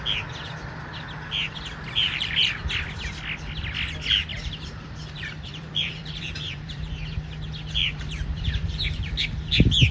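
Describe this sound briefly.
Small birds chirping rapidly and continually over a steady low hum.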